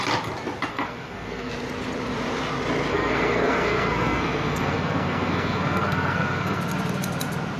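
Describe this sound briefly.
Barber's scissors snipping at a mustache.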